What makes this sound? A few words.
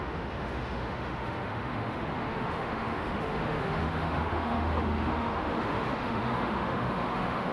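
road traffic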